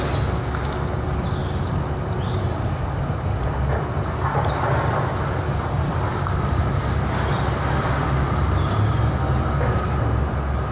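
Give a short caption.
Outdoor ambience: a steady low wind rumble on the microphone, with a small bird chirping in short trills a few times.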